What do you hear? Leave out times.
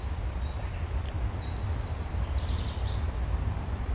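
Small songbirds singing in woodland: four short, high trilled phrases, with scattered high chirps between them, over a steady low rumble.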